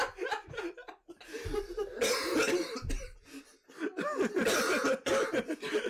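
Several people laughing hard, with coughing breaking through the laughter, in two loud bursts about two seconds and four and a half seconds in.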